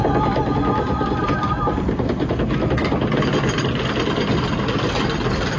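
Log flume ride machinery clattering in a fast, steady rhythm under the boat, typical of the chain lift hauling a log uphill. A couple of held tones from the ride's show soundtrack sound over it for the first two seconds.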